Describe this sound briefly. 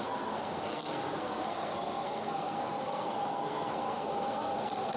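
Steady background hum of the room.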